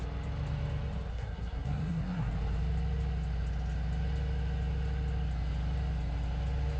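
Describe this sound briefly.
Mercedes-AMG G63's 4-litre turbocharged V8 running steadily at low revs as the SUV crawls up a rocky slope, with small rises and dips in engine speed a few times.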